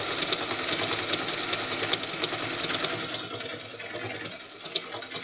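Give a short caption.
Sewing machine running and stitching a decorative stitch through quilt fabric.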